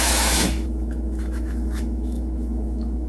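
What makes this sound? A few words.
tap water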